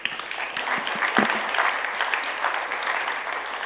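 An audience applauding. The clapping starts right away and slowly dies down toward the end.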